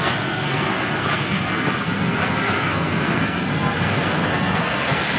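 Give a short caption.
Boeing 777 twin-jet airliner climbing out after takeoff, its engines at takeoff power making a steady, loud rushing noise with a faint whine running through it.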